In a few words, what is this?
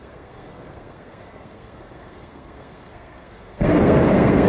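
balloon burner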